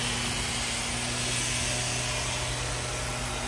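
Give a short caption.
A car running steadily with a low, even hum.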